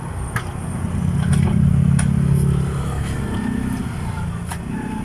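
A motor vehicle passing on the road, its engine hum rising to a peak about two seconds in and then fading. A few light knocks from a mop working the van's floor mat.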